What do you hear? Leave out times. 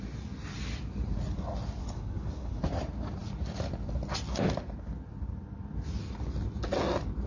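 Handling noise as a pair of running shoes is picked up and moved about: scattered soft knocks and rustles over a low steady rumble.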